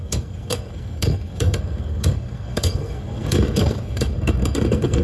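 Two Beyblade spinning tops clashing in a plastic stadium: sharp, irregular clacks as they hit each other, several a second. The clacks thin out near the end as the tops wind down and come to rest.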